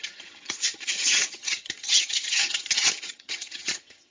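A paper sticker packet being torn open and its wrapper crinkled and rustled as the stickers are pulled out, lasting about three seconds.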